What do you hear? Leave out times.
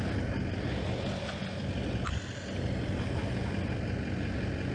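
Toyota LandCruiser being winched out of a bog: its engine and the front winch run steadily as the truck crawls forward on the winch line.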